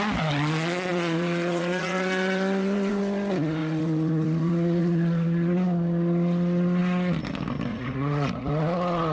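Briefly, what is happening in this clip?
Rally2 cars' turbocharged four-cylinder engines revving hard on a gravel stage, passing one after another. The pitch climbs and drops sharply again and again with the gear changes.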